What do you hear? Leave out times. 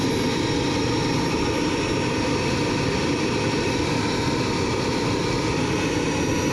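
Kingtech K102G4+ model jet turbine running with a steady roar and a thin whine.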